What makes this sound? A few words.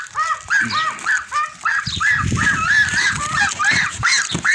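goose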